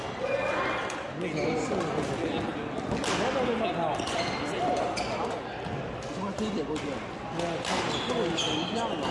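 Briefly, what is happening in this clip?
Badminton rackets striking a shuttlecock during a doubles rally.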